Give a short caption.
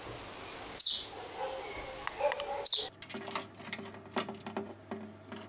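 Chaffinch fledgling calling for its parents.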